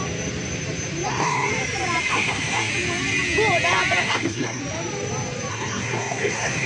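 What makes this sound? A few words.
children's chatter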